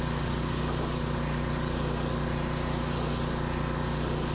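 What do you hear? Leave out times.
Gas-engine pressure washer running steadily, with the hiss of its water jet hitting wooden deck steps.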